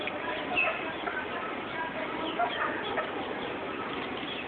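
Chickens clucking faintly in a few short, scattered calls, the loudest about a second in.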